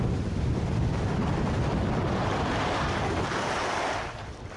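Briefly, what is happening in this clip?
Wind buffeting a body-worn camera's microphone while skiing downhill, with the hiss and scrape of skis on soft spring snow.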